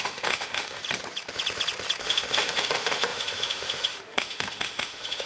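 Paintball markers firing rapid, uneven strings of shots, a dense run of sharp pops.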